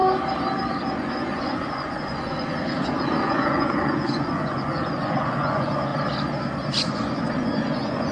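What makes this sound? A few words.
freight train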